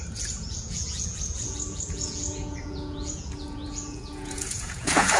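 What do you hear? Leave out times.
A cast net landing flat on a pond.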